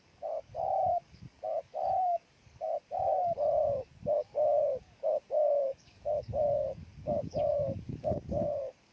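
Spotted doves cooing in a steady run, short and longer coos alternating at about two a second, each coo dipping slightly in pitch. Dull low thuds sound under the cooing between about six and a half and eight and a half seconds in.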